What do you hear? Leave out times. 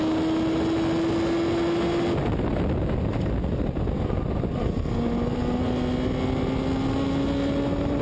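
Reynard Inverter sports racing car's engine heard onboard at full throttle, its pitch climbing and dropping in quick steps as it upshifts through the gears.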